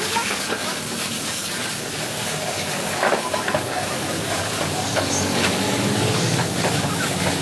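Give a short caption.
High-pressure washer jet hissing steadily as it sprays water over a stripped-down engine's cylinder head, block and other parts.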